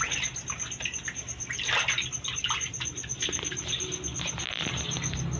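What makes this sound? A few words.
water splashing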